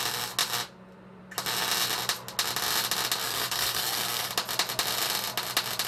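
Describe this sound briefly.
Electric arc welding on a steel exhaust pipe: a steady crackling, sputtering sound of the arc.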